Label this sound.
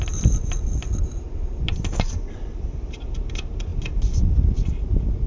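tyre valve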